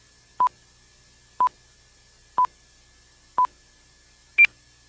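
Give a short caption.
Countdown beeps on a broadcast tape leader.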